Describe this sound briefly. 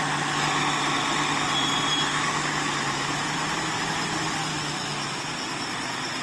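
Concrete pump truck's diesel engine running steadily.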